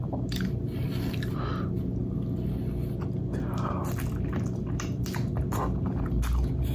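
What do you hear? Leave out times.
Close-miked eating of pizza and chicken wings: irregular bites, crunches and wet chewing, with a steady low hum underneath.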